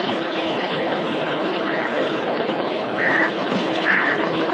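A crow cawing twice, two short calls a little under a second apart, over a steady background din of the city park.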